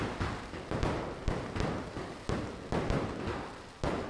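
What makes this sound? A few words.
firecrackers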